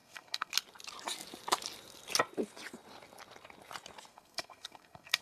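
A person chewing a mouthful of ostrich wing meat close to a lapel microphone: irregular wet mouth clicks and chewing noises.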